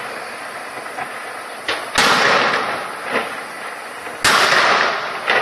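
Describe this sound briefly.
Aerial fireworks display: shells bursting with bangs and dense crackling.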